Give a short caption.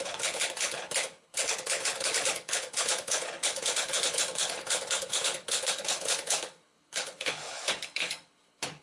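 1956 Smith-Corona Clipper manual portable typewriter being typed on briskly: rapid clacking of the keys and typebars striking the paper. The typing stops in a few short pauses.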